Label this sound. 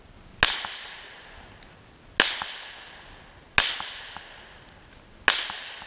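pistol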